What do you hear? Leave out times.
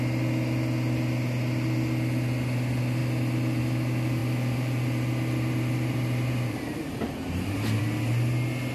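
Concrete pump truck and concrete mixer running while pumping concrete, with their diesel engines holding a steady drone.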